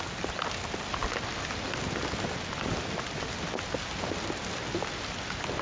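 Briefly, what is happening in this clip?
Light rain falling: a faint steady hiss with scattered sharp drop ticks at irregular intervals.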